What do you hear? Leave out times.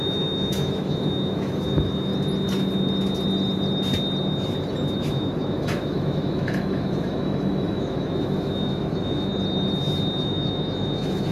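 A halted passenger train standing still: a steady low hum with a constant thin high-pitched whistle over a background hiss, and a few faint clicks.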